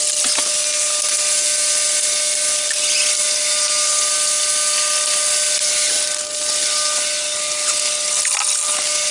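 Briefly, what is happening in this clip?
Sump pump suspended in a fish tank running and draining it: a steady hiss of moving water with a faint steady whine, and a few light knocks.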